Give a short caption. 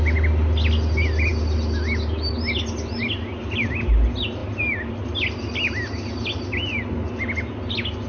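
Many small songbirds chirping, with short rising and falling calls overlapping throughout.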